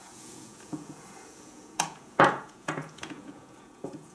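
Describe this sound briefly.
Knocks and clacks of a Braun JB 3060 blender's glass jar and plastic base being handled and set down on a table: a handful of sharp knocks.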